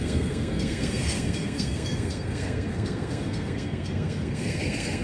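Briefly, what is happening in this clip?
Freight train of covered hopper cars rolling past: a steady rumble of steel wheels on rail, with scattered clicks from the wheels over rail joints.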